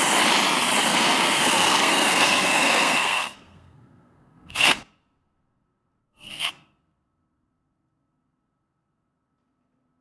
Sound effects > Objects / House appliances
Serving Strawberries and Whipped Cream and Eating from the Cup 1
Someone fills a dessert cup with strawberries, then tops it off with whipped cream from a can and then proceeds to eat straight from the cup, making animalistic noises.
Cream, Eating, Gastronomy, Whipped